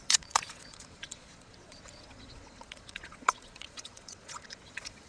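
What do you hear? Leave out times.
Fingers squelching and clicking in the wet flesh of a giant freshwater mussel.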